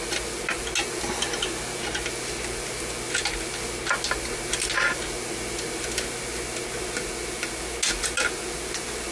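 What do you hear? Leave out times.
Scattered light clicks and taps of hands and a small tool working among the wires and components inside a vacuum-tube radio chassis, about eight in all.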